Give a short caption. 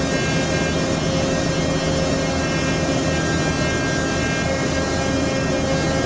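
Steady drone of running machinery in a ship's engine room, with several steady tones held through it and no change in level.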